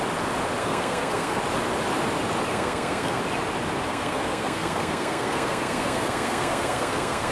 On the coast, Aircraft flying through, Sound of the waves
Zoom H2n MS+XY + H6 XY
New Taipei City, Tamsui District, 15 April 2016, 09:11